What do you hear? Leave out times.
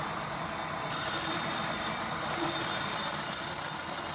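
Band sawmill running and sawing a mahogany log: a steady mechanical noise from the motor and blade.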